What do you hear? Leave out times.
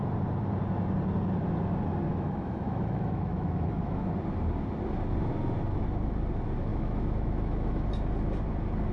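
Hino PA-KR234J1 diesel city bus heard from inside the cabin while running on the road, its engine note rising and falling as it pulls and changes speed, with a few faint clicks.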